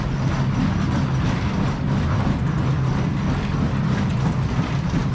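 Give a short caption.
Heyn Berg- und Talbahn ride running at full speed, its cars rumbling and rattling steadily over the undulating circular track, heard from on board.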